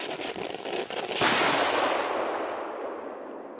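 Funke Big Assorted Flowers ground firework burning, a dense hiss with scattered crackles. About one and a half seconds in it breaks into a sudden loud burst that fades away over the next two seconds.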